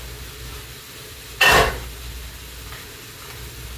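Ground turkey and bell peppers cooking in a cast iron skillet with a faint, steady sizzle. About one and a half seconds in comes a single short, sharp, noisy burst that fades within half a second.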